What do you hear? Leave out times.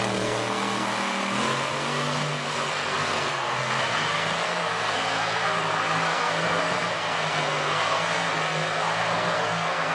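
Mud-bog truck engine revving hard and steadily under load as its tires churn through deep mud.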